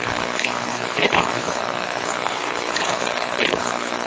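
A few faint clicks and light knocks as hands work parts inside an X-ray head's tube housing, the clearest one near the end, over a steady low electrical hum.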